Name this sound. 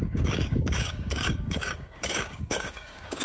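pick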